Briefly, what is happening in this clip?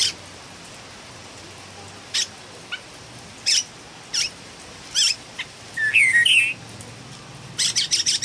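Philippine bulbul calling over and over.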